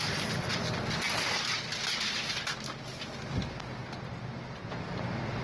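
Crinkling and rustling of foil-faced duct insulation being handled, with several sharp clicks, over a steady low machine hum.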